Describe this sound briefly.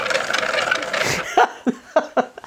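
A hand-cranked continuously variable transmission, made from dog-toy balls and a ring in a plastic frame, running with a steady whirring rattle of fine clicks.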